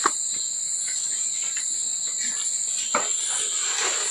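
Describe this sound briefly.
Steady high-pitched insect chorus from the surrounding forest.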